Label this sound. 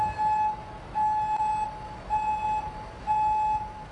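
lift beeper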